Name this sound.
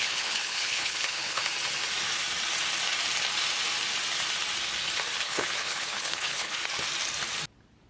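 frying meat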